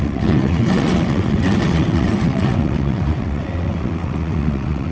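A light cargo truck's diesel engine running as it drives slowly across the dock toward a ferry's loading ramp, with a steady low rumble and a few sharp clanks in the first two seconds.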